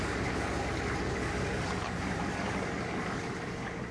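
Rollback tow truck's engine running steadily, a constant low drone.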